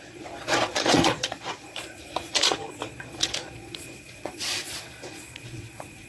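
Fried noodles tipped and spread into aluminium foil takeaway trays with a metal serving spoon: scattered short scrapes, taps and foil crackles, the loudest about a second in.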